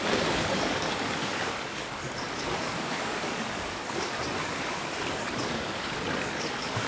Soundscapes > Nature
Constant Medium Waves And Subtle Birds
Recorded with Zoom H6 XY-Microphone. Location: Agistri / Greece. next to the shore
bird, chirping, field-recording, nature, ocean, sea, water, waves